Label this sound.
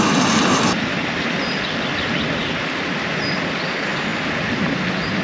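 frying steak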